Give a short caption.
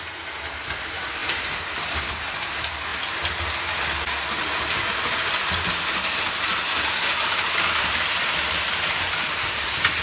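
Prewar Lionel O gauge toy train running on tinplate track.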